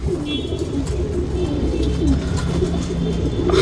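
Domestic pigeons cooing low and steadily.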